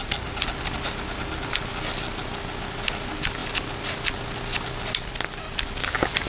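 A small pet mouse scrabbling about in its cage: irregular light clicks and scratches, one sharp click about four and a half seconds in, and a busier flurry with low bumps near the end.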